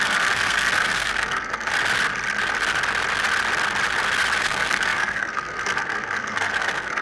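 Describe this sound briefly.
Steady rolling noise and rattle of a mountain bike speeding down a dirt and gravel forest track, heard from a camera mounted on the bike.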